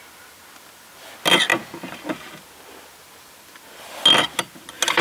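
A table knife scraping jam across a crusty slice of damper, in short bursts of scraping and clicks about one and a half seconds in and again from about four seconds in.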